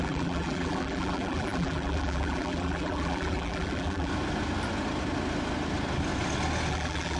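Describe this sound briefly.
Road traffic: cars pulling away and driving over the level crossing after the barriers lift, engines and tyres running.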